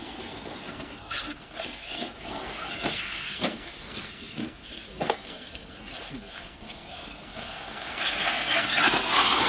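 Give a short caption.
Radio-controlled car driving over a dirt track: motor whining and tyres scrabbling over the dirt, with short clicks and knocks.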